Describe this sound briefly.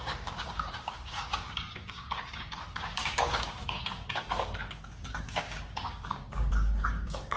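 A marmot eating watermelon at close range: continuous, irregular wet smacking and chewing clicks as it bites into the juicy flesh.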